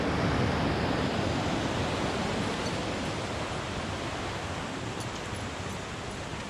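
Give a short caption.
Mountain creek rushing and splashing over rocks in a small cascade.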